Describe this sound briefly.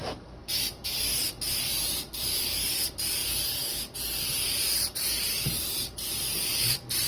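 Aerosol spray can hissing in short repeated bursts, more than a dozen, as a clear sealer coat goes onto bare carved wood.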